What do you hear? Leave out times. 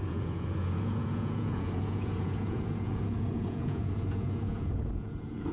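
Bulldozer's diesel engine running steadily at working throttle.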